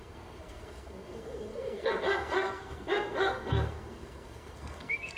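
Giant Schnauzer puppies yapping in play: two quick runs of about three high barks each, around the middle, followed by a sharp thump.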